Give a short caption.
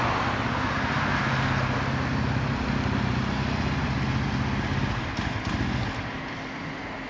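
Motorcycle and car engines running and passing by, with slow swells as vehicles go past.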